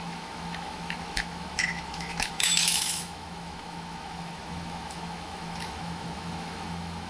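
Small hard plastic clicks and taps as a replacement lens is worked into a sunglasses frame, with a short rustle about two seconds in, over a steady low hum.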